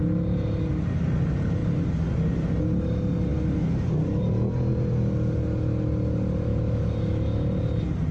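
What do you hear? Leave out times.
Polaris Sportsman 850 High Lifter ATV's twin-cylinder engine running under throttle as it pulls through mud, its pitch rising and falling again and again.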